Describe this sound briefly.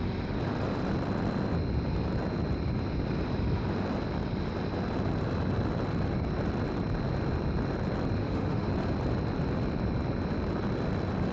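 Onboard sound of a GWS Slow Stick electric park-flyer in flight: steady rushing of wind and airflow over the camera's microphone mixed with the motor and propeller running, with a thin steady high whine on top.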